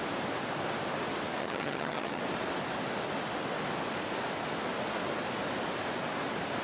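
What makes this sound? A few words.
river rapids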